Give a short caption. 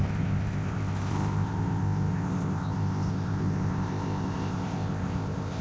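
Small garden tractor engine running under way, heard from the seat.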